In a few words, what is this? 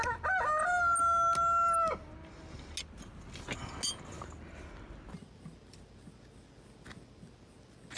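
hoof nippers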